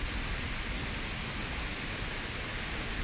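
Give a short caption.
Heavy rain falling steadily on a paved road and roadside foliage, an even, unbroken rush of rain noise.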